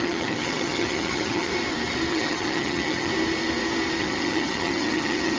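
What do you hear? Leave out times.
Black & Decker countertop blender running steadily with a constant whine, blending a thick smoothie of frozen fruit and kale that still needed more blending.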